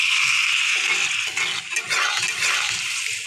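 A steel spoon stirring spinach paste into fried paneer and masala in a metal pan, the spoon scraping and knocking against the pan several times. The frying sizzle under it fades toward the end.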